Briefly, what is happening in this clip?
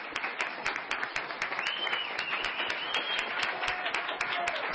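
Audience applauding, dense continuous clapping.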